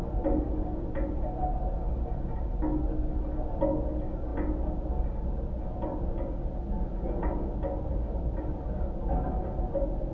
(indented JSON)
{
  "title": "Vasaknos, Lithuania, fish feeder",
  "date": "2020-11-07 14:30:00",
  "description": "windy day. geophone on monstrous metallic fish feeder",
  "latitude": "55.69",
  "longitude": "25.81",
  "altitude": "102",
  "timezone": "Europe/Vilnius"
}